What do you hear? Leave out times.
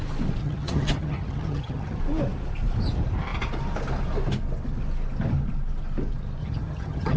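Small fishing boat's engine running steadily, a constant low hum, with wind on the microphone and water noise.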